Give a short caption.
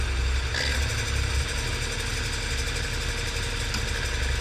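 Minneapolis-Moline GVI tractor's engine running close up.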